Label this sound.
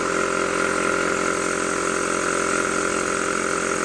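air compressor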